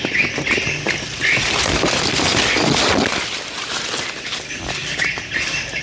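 Outdoor ambience of birds chirping and insects droning, with rustling and scraping noises that are loudest between about one and a half and three seconds in.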